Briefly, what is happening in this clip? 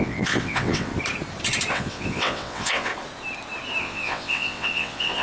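Hand tools at work on a truck's side-step bracket bolts: irregular sharp clicks and clinks.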